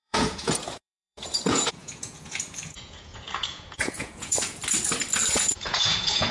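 A small dog running and jumping on a hardwood floor, its claws clicking and skittering on the boards in quick irregular taps. The sound cuts out abruptly twice near the start.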